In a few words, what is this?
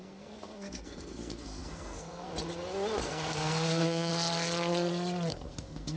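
rally car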